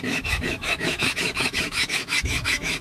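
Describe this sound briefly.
Hand file rasped rapidly back and forth across a forged metal blade's edge in quick, even strokes.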